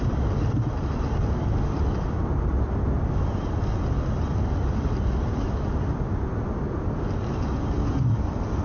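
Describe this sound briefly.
Steady low rumble of wind on the microphone.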